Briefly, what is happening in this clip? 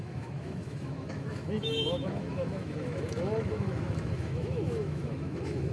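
Roadside street ambience.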